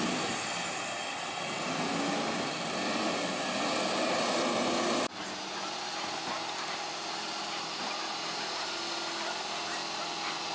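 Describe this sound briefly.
Diesel rear-loader garbage truck running.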